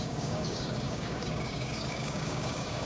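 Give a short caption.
Fishing boat's diesel engine running at a steady pitch, a low even hum.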